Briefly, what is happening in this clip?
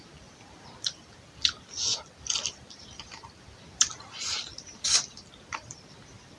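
Close-up eating sounds: lip smacks and chewing clicks as a mouthful of rice and fish is eaten by hand, scattered irregularly with a few short soft rustles between them.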